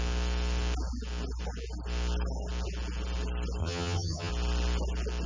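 Steady electrical mains hum with a stack of buzzing overtones and a hiss of static over it, unchanging throughout.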